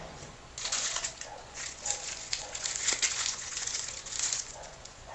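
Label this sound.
ribbon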